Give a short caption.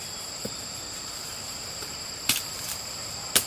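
Steady high-pitched insect chorus in two held tones.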